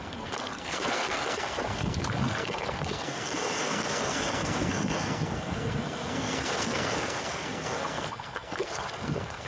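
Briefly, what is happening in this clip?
Gusty wind buffeting the microphone over choppy lake water lapping, swelling and easing in gusts.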